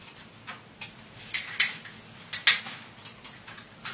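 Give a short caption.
Dried seeds being scooped with a spoon and tipped into small dishes and boxes, with light irregular clinks and rattles.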